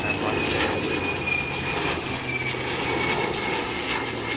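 Engines of a three-plane formation of a P-51 Mustang, an A-10 and an F-35 flying past: a loud, steady engine drone with a high jet whine slowly falling in pitch.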